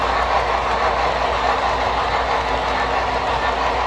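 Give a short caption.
HO scale model freight train rolling along the track: a steady whirring rumble of wheels on rails, with no beat or change in pace.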